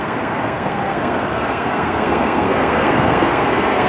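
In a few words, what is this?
jet airliner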